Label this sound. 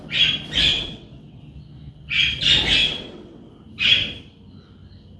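lovebird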